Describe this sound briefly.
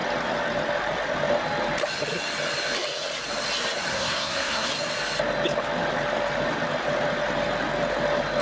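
Hole saw in a milling-drilling machine spindle boring through a pine board, a steady dense cutting noise over the machine's running hum.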